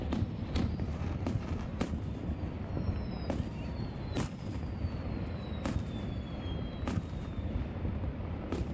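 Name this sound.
fireworks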